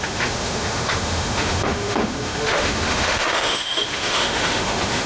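Small parts clicking and knocking as they are handled on a workbench, then a plastic bag crinkling from about three seconds in.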